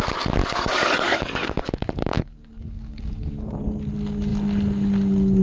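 A crashed motorcycle sliding and tumbling along the road: a rapid clatter of scrapes and impacts that stops abruptly about two and a half seconds in. A steady engine-like hum follows and grows louder toward the end.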